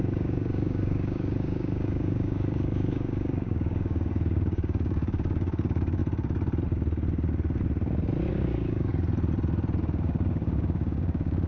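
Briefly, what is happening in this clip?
2020 Yamaha YFZ450R quad's single-cylinder four-stroke engine running steadily on a broken fuel pump relay that has been jimmied back together.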